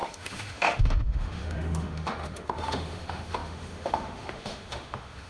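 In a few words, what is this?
electric ratchet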